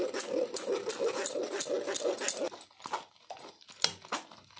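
Steel spoon scraping and pressing wet grape pulp against a stainless-steel mesh strainer, a quick run of scratchy strokes that thin out in the second half. For the first half or so a wavering whine sounds alongside, then stops.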